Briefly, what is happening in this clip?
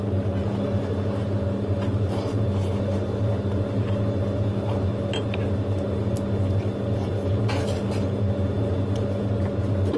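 A steady electrical hum with several fixed pitches, with scattered small clicks and taps from eating fried chicken and handling the bowls.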